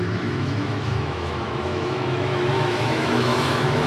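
Engines of IMCA Sport Modified dirt-track race cars running at racing speed around the oval, slowly growing louder over the last couple of seconds as the cars come nearer.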